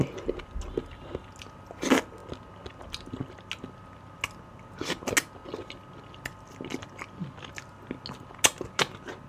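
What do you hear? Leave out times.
Close-miked eating of slimy ogbono soup and pounded yam by hand.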